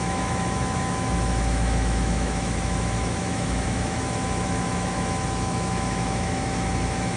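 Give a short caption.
DMG DMU 210P 5-axis machining center running a cutting program with through-spindle coolant spraying inside the enclosure: a steady machine hum and hiss with two steady high tones over a low rumble.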